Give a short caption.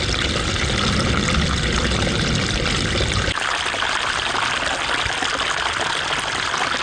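Small woodland stream trickling over a low ledge: a steady rush of running water.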